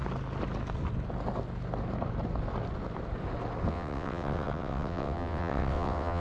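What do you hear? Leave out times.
Onewheel's single tyre rolling over desert gravel and dirt, a continuous crunching hiss, with wind buffeting the camera microphone.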